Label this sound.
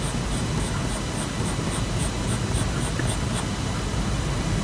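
pencil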